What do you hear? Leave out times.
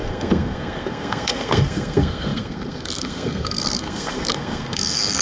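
Wind buffeting the microphone on a small boat at anchor.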